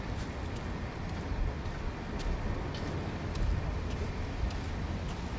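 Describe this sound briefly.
Tennis ball being struck by rackets and bouncing on a hard court.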